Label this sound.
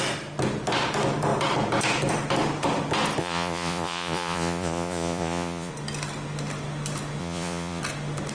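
spatula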